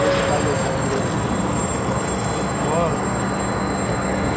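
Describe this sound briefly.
JF-17 Thunder's Klimov RD-93 turbofan running at low power through approach and touchdown.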